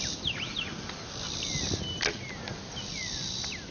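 Rod and reel working a topwater rat lure: three soft swishes and one sharp click about two seconds in. Faint short falling chirps sound throughout.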